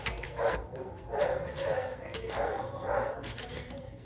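A table knife scraping and rubbing around the inside wall of an aluminium cake pan against its parchment-paper lining, with a few light clicks where the blade touches the metal.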